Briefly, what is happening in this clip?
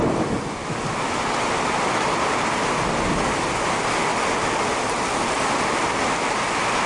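Heavy thunderstorm rain pouring down steadily on pavement.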